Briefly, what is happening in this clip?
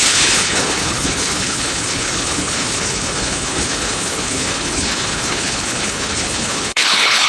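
Shrink sleeve labeling line running: a steady, even, rushing hiss of machinery and conveyors.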